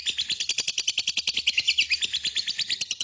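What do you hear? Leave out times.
Lovebird calling. It starts with spaced sharp ticking chirps that quicken.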